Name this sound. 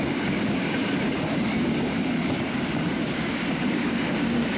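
train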